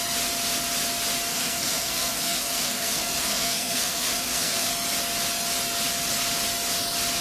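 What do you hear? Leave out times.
Steady hiss of a hall's room tone, with a constant faint mid-pitched tone running under it and nothing else changing.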